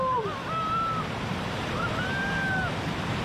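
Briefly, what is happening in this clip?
Small river cascade pouring over a wide rock ledge right beside the microphone: a steady, loud rush of falling and churning water.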